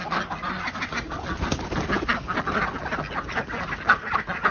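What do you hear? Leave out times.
A flock of domestic ducks quacking, many short quacks overlapping in quick succession without a break.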